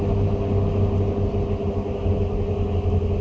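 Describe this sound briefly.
Blower door fan running steadily, drawing air out of the house to hold it under negative pressure during the multi-point airtightness test. It is a constant motor-and-fan hum with a low drone and a steady mid tone above it.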